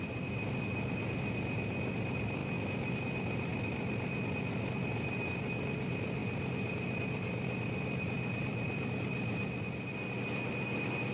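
Steady engine-room drone of a large generator engine running, with a steady high whine over the noise.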